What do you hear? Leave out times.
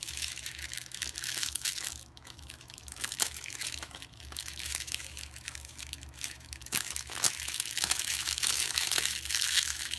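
Cellophane candy packets crinkling and hollow plastic toy-egg capsules clicking as they are handled and pulled open.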